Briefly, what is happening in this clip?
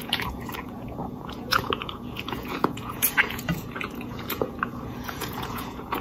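A person eating fusilli pasta in pesto straight off a plate with his mouth alone: faint, irregular chewing, lip smacks and mouth clicks.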